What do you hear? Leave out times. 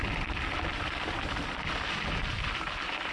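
Wind buffeting the microphone of a camera riding on a bicycle moving fast down a gravel forest track, a loud steady rushing.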